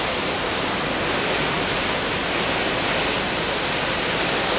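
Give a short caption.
Hurricane winds with driving rain.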